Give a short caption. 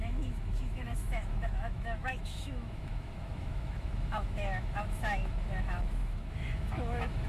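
Car engine running, heard inside the cabin as a steady low rumble, with voices and laughter over it.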